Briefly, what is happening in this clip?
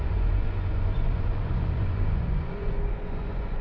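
Scania OmniLink single-decker bus heard from inside the passenger saloon.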